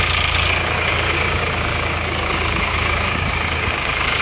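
Eicher 551 tractor's three-cylinder diesel engine running steadily as its front loader tips out a bucket of soil. A higher hiss on top of the engine drops away under a second in.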